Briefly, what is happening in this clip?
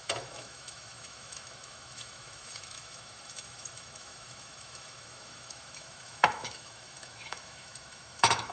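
French toast sizzling faintly in a nonstick frying pan, with several sharp knocks and scrapes of a slotted spatula against the pan.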